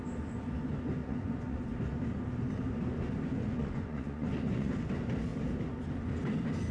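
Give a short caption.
KiHa E130 diesel railcar running under power, its engine's steady drone heard from inside the car with the clatter of wheels over rail joints.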